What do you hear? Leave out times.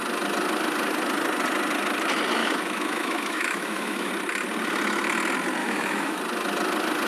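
A small motor running steadily, an even mechanical hum with no deep bass.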